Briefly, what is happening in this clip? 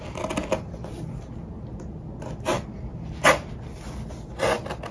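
Knife cutting through thick insole leather in short scraping strokes, coming in irregular bursts separated by pauses.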